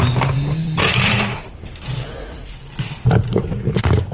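Plastic toys being handled and pushed about on a hard floor, clicking and knocking. Several sharp clicks come in a quick cluster a little past two and a half seconds in.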